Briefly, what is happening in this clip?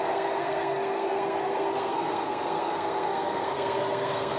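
Radio-controlled model truck running.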